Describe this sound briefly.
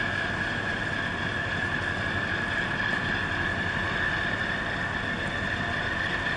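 Tugboat engines working hard against a container ship's hull.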